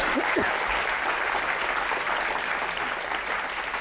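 Audience applauding, the clapping slowly dying away, with a couple of short calls from the crowd near the start.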